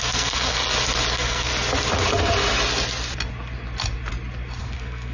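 Bean sprout pancake frying in a pan with a dense, steady sizzle that cuts off about three and a half seconds in. A few faint clicks follow.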